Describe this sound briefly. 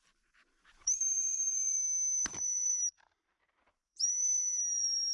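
Working cocker spaniel panting and moving through tussock grass.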